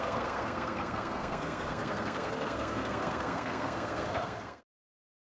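Old vintage car engine idling steadily, with faint crowd chatter behind it; the sound cuts off suddenly about four and a half seconds in.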